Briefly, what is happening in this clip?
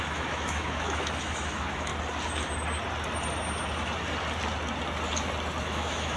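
Steady seafront harbour ambience: a continuous low rumble of road traffic along the promenade.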